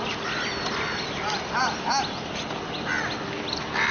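Short, arching bird calls repeated many times, several in quick runs, over a steady background.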